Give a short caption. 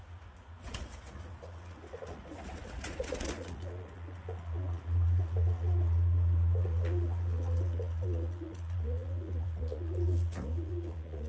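Domestic pigeons cooing over and over.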